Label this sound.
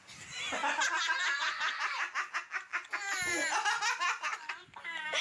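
laughter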